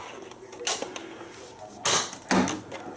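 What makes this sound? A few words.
toy blaster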